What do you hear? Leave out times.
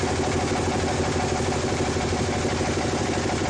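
Band sawmill machinery running steadily with a continuous droning hum and hiss.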